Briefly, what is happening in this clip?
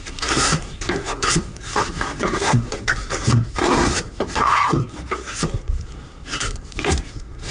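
Hand tools being rummaged and handled in a soft-sided tool bag: irregular clinks, clatters and rustles.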